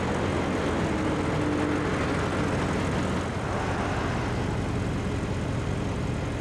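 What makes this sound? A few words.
vehicle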